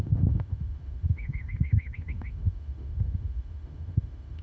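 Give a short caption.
Grey francolin calling.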